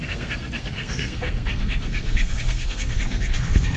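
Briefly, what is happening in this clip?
One-month-old Belgian Malinois puppy eating dry kibble from a plate, a rapid run of small chewing and mouthing clicks.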